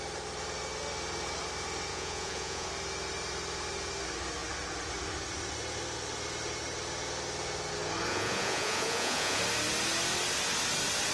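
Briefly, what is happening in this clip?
Corvette LS1 5.7-litre V8 running on a chassis dyno, heard at its exhaust.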